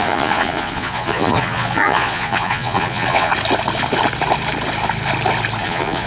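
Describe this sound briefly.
Several dogs splashing and paddling through shallow pond water, with a few short barks spaced out over the stretch.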